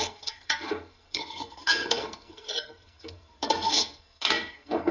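Metal spoon scraping and clinking against a metal cooking pot, about two strokes a second, stirring chicken pieces in masala to brown them.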